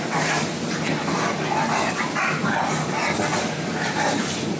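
English bulldog rolling and rubbing herself on a blanket after a bath: short, irregular dog noises mixed with the rustle of the blanket, coming in quick bursts every second or so.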